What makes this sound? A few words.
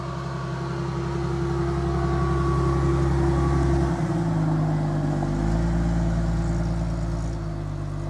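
vehicle engine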